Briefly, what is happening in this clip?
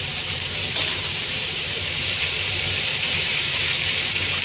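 Eggplant, onion and bean sprouts frying in a very hot wok: a steady, loud sizzling hiss from the water-rich vegetables in the smoking oil, with a few light knocks.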